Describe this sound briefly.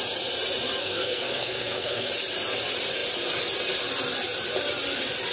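Wet ground masala paste sizzling in hot oil in an open pressure cooker on a gas stove: a loud, steady hiss that does not let up while a wooden spoon stirs it.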